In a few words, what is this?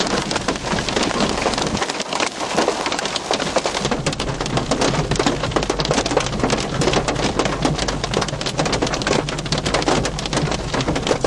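hail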